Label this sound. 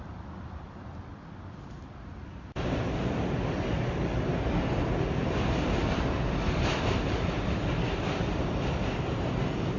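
subway train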